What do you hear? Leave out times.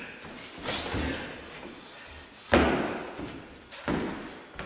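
Boxing gloves landing during sparring.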